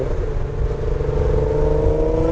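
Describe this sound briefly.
Car engine accelerating hard.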